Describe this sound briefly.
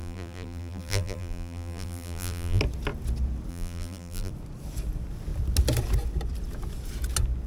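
Scattered clicks and knocks of fishing tackle being handled in a plastic kayak, over a steady low rumble.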